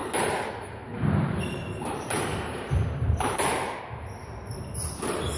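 A squash rally: the ball smacks off rackets and the court walls about every second, with echo, among dull thuds and a few short squeaks from players' shoes on the wooden floor.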